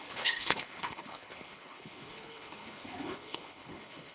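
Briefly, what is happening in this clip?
Puppies scuffling and playing on straw bedding.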